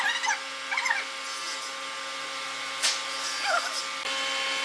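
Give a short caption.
Ballpoint pen strokes and a steel ruler sliding and scraping on a pine board while lines are marked out, in short scrapes with a few squeaky, wavering strokes. Under them runs a steady background of held tones.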